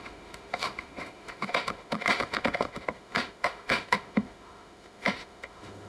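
Kitchen knife chopping a green chilli on a cutting board: a dozen or so irregular sharp taps of the blade striking the board, the loudest near the middle.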